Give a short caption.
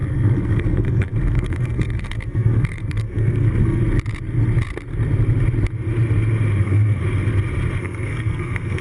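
Wind buffeting the microphone and tyres rolling on tarmac during a fast bicycle descent, a steady low rush broken by frequent knocks and rattles from bumps in the road.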